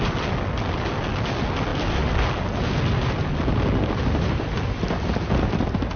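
Multi-storey brick building collapsing in a controlled implosion: a continuous deep rumble of falling masonry, with many sharp cracks and crackles running through it.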